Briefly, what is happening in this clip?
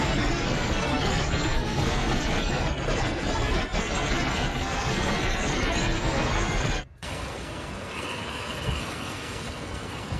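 Hurricane-force storm wind with heavy rain, heard as a loud, steady rush of noise and wind buffeting the microphone.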